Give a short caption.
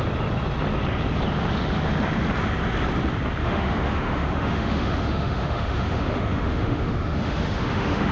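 Steady, loud wind rush over a helmet-mounted microphone, with a motorcycle running underneath it as the bike rides along at road speed.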